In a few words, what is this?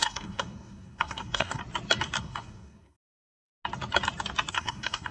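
keyboard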